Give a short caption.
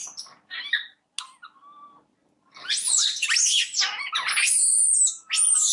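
Young long-tailed macaque screaming.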